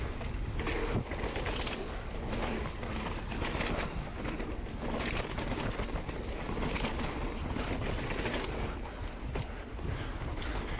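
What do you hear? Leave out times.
Mountain bike riding down a dirt trail: wind buffeting the microphone over a steady rumble of the tyres on the ground, with frequent clicks and rattles from the bike over bumps.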